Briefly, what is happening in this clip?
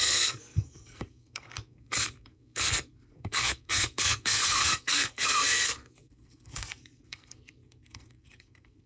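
Long screwdriver turning out the screw inside an airsoft M4's pistol grip.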